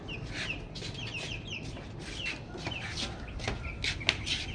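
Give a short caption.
Young chicks peeping: short, high, falling cheeps in quick runs of two or three, over and over.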